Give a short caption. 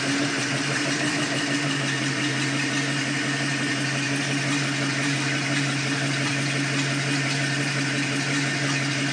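Mercruiser 7.4-litre (454 cubic inch) MPI V8 sterndrive engine starting and running after being hydrolocked with water.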